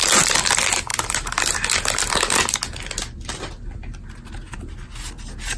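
A foil-wrapped trading card pack being torn open, its wrapper crinkling loudly for about three seconds. Then quieter rustling as the stack of cards is slid out and handled.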